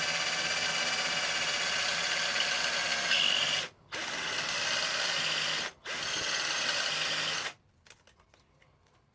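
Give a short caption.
Cordless battery drill drilling through a hole: a short blip.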